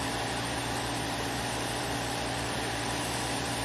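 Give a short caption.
Construction machine's engine idling steadily, the same even pitch throughout.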